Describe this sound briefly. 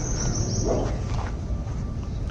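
A golden retriever sniffing at the ground.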